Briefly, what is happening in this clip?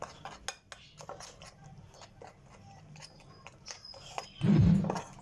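Spoon stirring thick gram-flour batter in a ceramic plate, with light clicks and scrapes of the spoon against the plate.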